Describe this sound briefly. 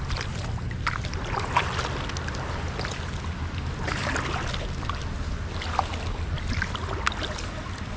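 Double-bladed kayak paddle dipping into and pulling through seawater, with splashes and drips at each stroke, over a steady low rumble.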